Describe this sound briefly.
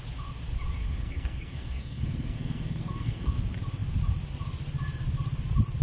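Birds calling outdoors.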